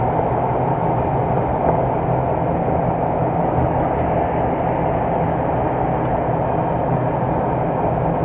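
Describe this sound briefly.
Steady running rumble inside the cab of a 060-DA (LDE2100) diesel-electric locomotive under way: its Sulzer diesel engine and the wheels on the track.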